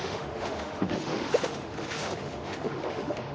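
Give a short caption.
Rough, wind-against-current chop rushing and splashing along the hull of a Turning Point Boatworks Petrel Play sea kayak, with irregular sharp slaps of water on the bow, and wind buffeting the microphone.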